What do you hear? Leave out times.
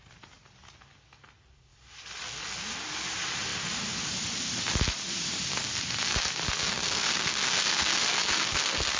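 A string of about sixty crackling ground bloom flower fireworks going off together.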